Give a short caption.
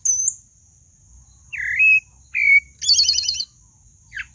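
Pale-breasted thrush (sabiá-barranco, Turdus leucomelas) singing: short, varied whistled phrases that rise and fall in pitch, following one another with brief pauses.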